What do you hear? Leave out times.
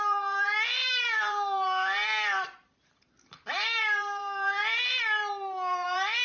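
Domestic cat meowing loudly in five long, drawn-out calls.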